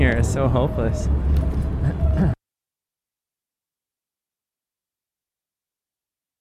East Village, Calgary, AB, Canada - Hostel
This is my Village
Tomas Jonsson
8 April